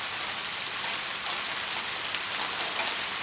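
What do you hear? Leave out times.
Steady rain falling on a surface, an even hiss with many fine drop ticks.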